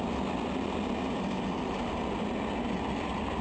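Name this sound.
freight train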